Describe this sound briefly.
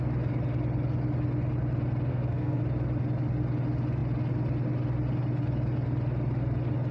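A ship's diesel engine running steadily, heard from on board the ferry: an even, loud low hum with a steady higher tone above it, unchanging throughout.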